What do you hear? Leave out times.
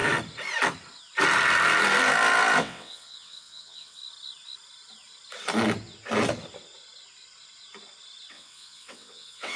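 Wooden roof boards being handled and laid on a bamboo frame: scattered knocks and a longer scrape of wood, over a steady chirr of insects.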